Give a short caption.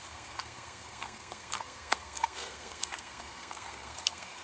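Siberian Husky chewing a Milk-Bone Brushing Chews dental treat, with faint, irregular crunches and clicks of its teeth on the hard chew.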